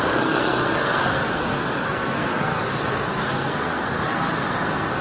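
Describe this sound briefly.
Steady hum of distant city traffic: an even wash of noise with no single vehicle or event standing out.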